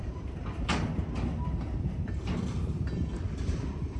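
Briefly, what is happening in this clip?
Freight train hopper cars rolling past over a road crossing: a steady low rumble of steel wheels on rail, broken by sharp clacks as wheels pass rail joints.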